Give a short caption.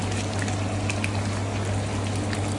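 Curry gravy being ladled and spooned over rice on wrapping paper.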